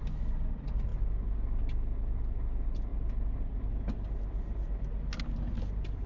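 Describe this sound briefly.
Scania R450 lorry's diesel engine running steadily under way, a continuous low rumble.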